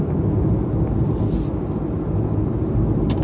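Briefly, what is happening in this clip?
Road and tyre noise heard inside the cabin of a Hyundai Ioniq Electric driving at about 60 to 75 km/h: a steady low rumble that swells and eases with the road surface, with no engine sound since the car is electric.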